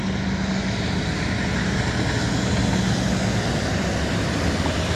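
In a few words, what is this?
engine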